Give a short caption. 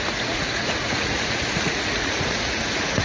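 Steady rushing of running stream water, with a few faint knocks scattered through.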